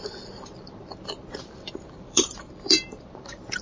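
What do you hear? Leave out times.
Close-up eating sounds: a person chewing a mouthful of boiled egg and spicy instant noodles, with soft wet mouth noises and a few sharp clicks of a metal fork on the plate.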